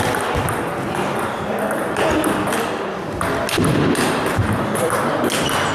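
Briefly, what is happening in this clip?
Celluloid-style table tennis ball clicking sharply off bats and table tops in irregular runs of hits, including ball bounces from neighbouring tables.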